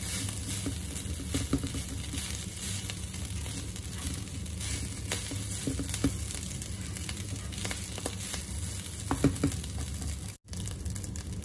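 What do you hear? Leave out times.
Rice stir-frying in a nonstick pan: a steady sizzle with the scrape and light knocks of a plastic spatula tossing the rice.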